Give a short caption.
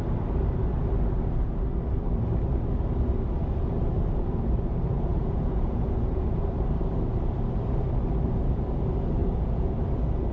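Car cruising at a steady speed, heard from inside the cabin: a steady low rumble of tyre and road noise that does not change in level.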